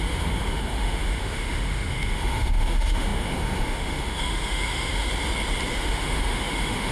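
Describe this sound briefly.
Ocean surf breaking and washing up the beach, with wind rumbling on the microphone.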